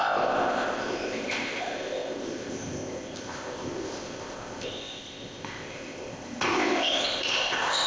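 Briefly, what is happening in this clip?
Table tennis rallies: the celluloid-type ball clicking off bats and table in quick runs of strokes, broken by short pauses between points.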